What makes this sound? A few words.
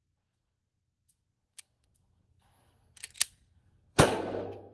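pistol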